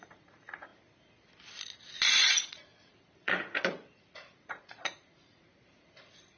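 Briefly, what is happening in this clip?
Dry chickpeas, moong beans, moth beans and fenugreek seeds poured from small glass bowls into a stainless-steel bowl.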